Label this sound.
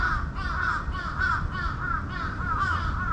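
crow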